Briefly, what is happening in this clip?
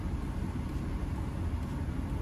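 Steady rumble of a car's engine and tyres heard from inside the cabin while driving on a snow-covered road.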